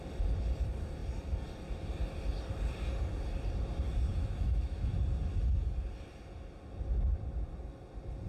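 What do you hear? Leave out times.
Steam locomotive working towards the platform with a steady mechanical running noise and steam hissing from its open cylinder drain cocks.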